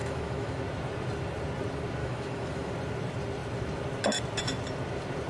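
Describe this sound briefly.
Metal spoon clinking against a ceramic bowl while a salad is stirred.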